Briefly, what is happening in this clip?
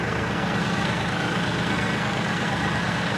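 Kioti compact tractor's diesel engine idling steadily.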